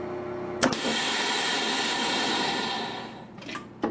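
VacMaster 215 chamber vacuum sealer ending its cycle. The pump hums steadily, then a click about a second in, and a loud hiss of air rushing back into the chamber for about two seconds before it fades; the returning air pressure presses the lids down and seals the jars. Another click comes near the end as the lid lifts.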